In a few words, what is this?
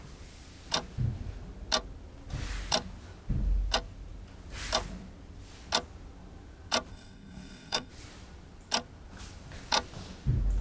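clock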